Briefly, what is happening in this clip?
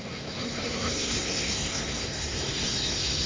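Freight train cars rolling past close by: a steady rumble of wheels on the rails with high-pitched wheel squeal that comes and goes.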